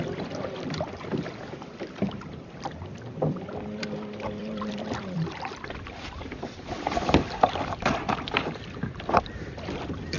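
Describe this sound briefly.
A kayak's small motor humming on the water.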